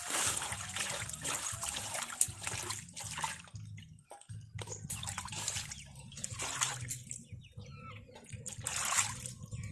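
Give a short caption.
Water splashing and sloshing in a basin as cucumbers and chilies are rubbed clean by hand.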